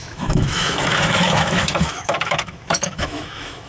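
A hand rummaging through debris in a catch box, rustling netting and loose bits, with a quick run of sharp clinks a little past two seconds in as spent balls and fragments knock together.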